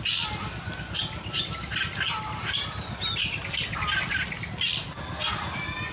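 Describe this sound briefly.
Chickens and small birds calling.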